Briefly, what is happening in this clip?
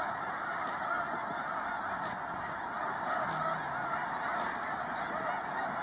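A huge flock of snow geese calling all together: a dense, unbroken din of overlapping honks.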